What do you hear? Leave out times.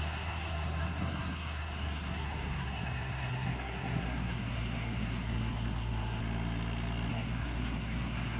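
Al-Ghazi tractor's diesel engine labouring under heavy load, hitched to a trolley piled with sugarcane.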